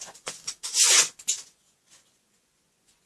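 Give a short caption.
Sheet of paper being cut with a cheap multitool's knife blade in a sharpness test: about a dozen short papery rasps with pauses between. The blade snags and tears more than it slices, which the owner takes to mean it still needs sharpening.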